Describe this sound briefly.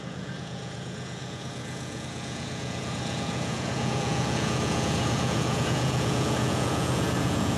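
Diesel locomotives of an approaching CSX freight train running with a steady low drone.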